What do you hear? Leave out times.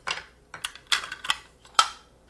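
Clicks and clacks of a Zyliss rotary cheese grater being handled.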